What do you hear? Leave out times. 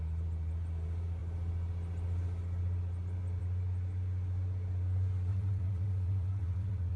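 Mack DM truck's diesel engine running steadily under way, heard from inside the cab as a deep, loud drone.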